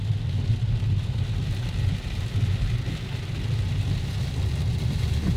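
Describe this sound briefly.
Car cabin noise while driving through heavy rain: a steady low rumble of engine and tyres on the wet road.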